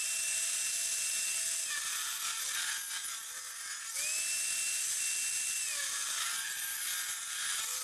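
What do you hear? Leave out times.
Table saw ripping a log lengthwise, the blade and motor running hard with the pitch sagging under load and recovering again and again.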